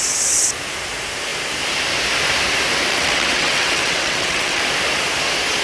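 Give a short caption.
Steady hiss of background noise.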